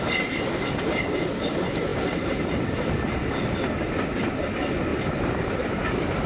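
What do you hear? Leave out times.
Loco-hauled passenger train heard from inside a coach: a steady rumble and clickety-clack of the wheels on the track.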